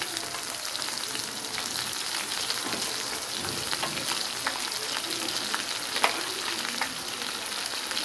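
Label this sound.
frying meat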